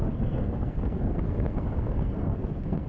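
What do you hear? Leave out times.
Wind buffeting the microphone of a camera on a moving scooter at road speed: a loud, steady, fluttering rumble.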